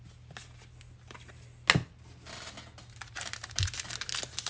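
Plastic foil wrapper of a 2021 Bowman baseball card pack being torn open and crinkled while the cards are pulled out. The crackling starts about halfway through, just after a single sharp click.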